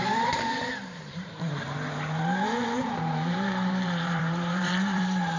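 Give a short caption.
Drift car engine revved hard and let off again and again, its pitch swinging up and down, with tyres squealing as the car slides through the corners.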